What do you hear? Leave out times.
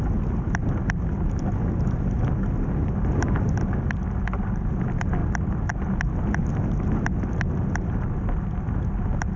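Snowstorm wind buffeting a bicycle-mounted camera's microphone as it rides: a loud, steady rumble with scattered sharp ticks and clicks throughout.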